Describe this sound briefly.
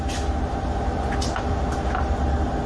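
Battered cauliflower pieces frying in hot oil in a saucepan.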